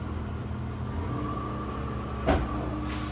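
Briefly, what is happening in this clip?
A steady low motor hum.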